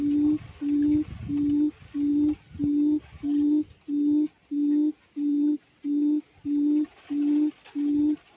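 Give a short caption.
Recorded quail call played through a loudspeaker as a lure.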